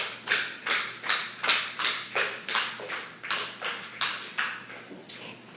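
Hands clapping in a steady rhythm, about two to three claps a second, growing gradually fainter and dying out near the end.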